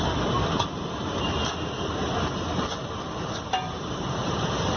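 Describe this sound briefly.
Slotted metal spatula stirring and scraping rice on a large flat griddle, over a steady frying sizzle, with a few sharp clinks of the spatula against the metal.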